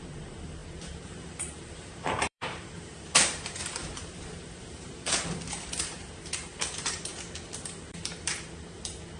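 Spatula knocking and scraping against a mixing bowl full of brownie batter: a sharp knock about three seconds in, then a run of irregular clicks and taps.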